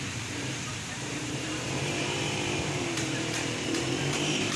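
Heavy rain pouring steadily, with a motorcycle engine running close by; its pitch dips and rises about two seconds in. A few sharp ticks come near the end.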